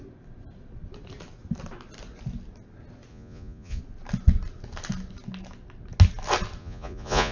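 Foil trading-card pack wrapper crinkling as it is handled, then torn open with a few loud rips near the end.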